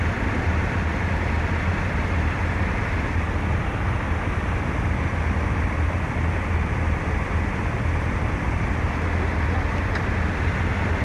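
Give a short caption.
Motorcycle engines idling steadily, a constant low hum with no revving.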